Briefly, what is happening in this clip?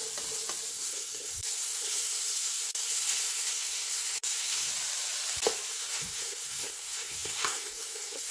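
Minced pork and diced filling sizzling in a hot frying pan while a plastic spatula stirs and scrapes through it, with sharp knocks of the spatula against the pan now and then. The sizzle fades a little.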